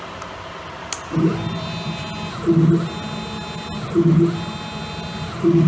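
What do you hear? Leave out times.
A sharp click.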